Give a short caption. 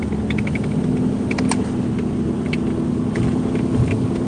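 Car running on a snowy road, heard from inside the cabin as a steady low engine and road hum. Scattered faint ticks sound over it.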